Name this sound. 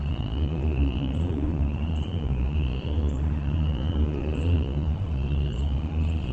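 animal call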